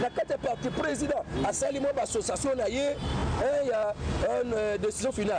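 A man talking continuously; only his speech is heard.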